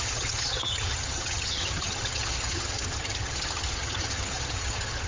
Soundscapes > Nature
Neige Villy voisinage
A snowy morning, some snow falling from branch trees, the neighbours' dog is barking from their house, birds singing (doves, crows...), a little water stream in the background. A couple of trucks passing. Une matinée de neige, des paquets de neige chutent des arbres, un chien aboie depuis une maison voisine, des oiseaux chantent, un ruisseau coule, des véhicules passent. (recorded at high gain, EM272 AB stereo, march 2025, Bourgogne, France)